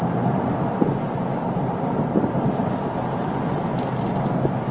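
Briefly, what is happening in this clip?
Steady road and engine noise of a car driving, heard from inside the cabin, with a few light knocks now and then.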